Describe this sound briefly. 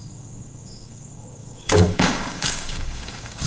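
Shot from a Mathews Phase 4 compound bow.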